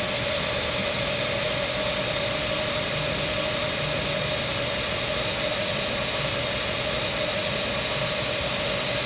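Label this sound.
TIG welding arc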